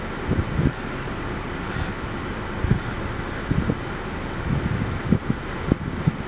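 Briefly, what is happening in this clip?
Wind buffeting the microphone in irregular gusts over a steady low background rumble.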